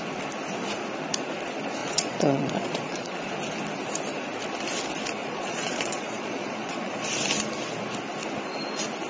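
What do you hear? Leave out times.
Stiff plastic basket-weaving wire being threaded and pulled through a weave: scattered short rustles and clicks of the strands over a steady hiss.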